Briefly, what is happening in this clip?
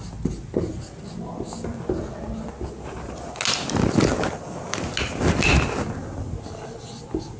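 Marker writing on a whiteboard: faint scratches and taps of the tip.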